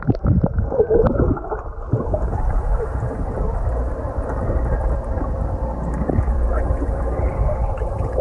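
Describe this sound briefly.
Pool water heard through a submerged action camera: a muffled low rumble and gurgling with the highs cut off, broken by short faint knocks and clicks.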